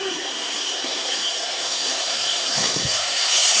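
Steady whir of a mechanical punch press's running motor and flywheel, with a single thump about three seconds in.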